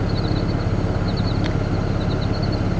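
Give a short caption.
Rural outdoor ambience.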